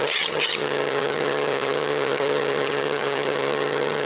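Cordless Milwaukee driver spinning out bolts from a bracket on a 48RE transmission's overdrive housing, in a couple of short bursts within the first second, over a steady low hum.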